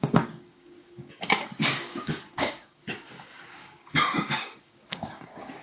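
A man coughing, several short harsh coughs in two bouts, with a single sharp click near the end.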